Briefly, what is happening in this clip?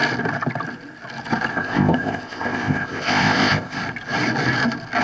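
Water splashing and slapping against a kayak's hull as it moves through small waves, coming in uneven surges.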